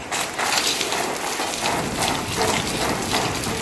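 Water spattering down onto a nylon rain jacket and wet paving in a scatter of irregular splashes.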